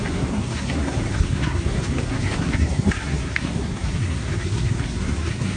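Steady rain falling, with scattered drops ticking close by over a continuous low rumble of thunder.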